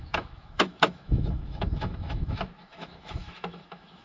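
Sharp clicks and knocks of metal and plastic as a flat-screen TV is fastened to its wall mount with screws, three strong clicks in the first second or so and fainter ones after, over a low rumble of handling.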